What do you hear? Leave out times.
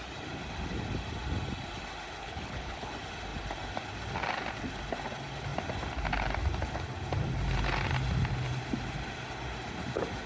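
Brothers 'Spring Fling' spinner firework burning: a steady loud hiss of spraying sparks with a few brief surges and scattered sharp pops.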